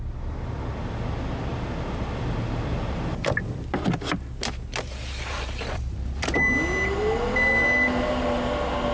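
A few sharp clicks of cabin switches and the steering-column stalk. Then the Kia Stinger's power tailgate motor starts with a whine that rises in pitch and settles into a steady run, with two short high beeps, over a low steady hum.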